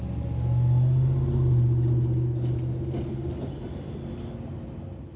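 An engine running with a steady low hum, swelling to a peak a second or two in and then fading away, with some rattling in the middle.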